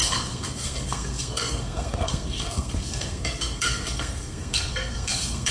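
Cake batter being scraped out of a ceramic mixing bowl into a cake pan: a run of short, irregular scrapes and clicks of a utensil against the bowl, the first one the loudest.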